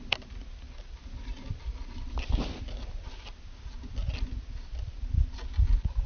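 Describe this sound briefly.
Wind rumbling on the microphone, with scattered small clicks and rustles as a flagged winter tip-up is handled and set.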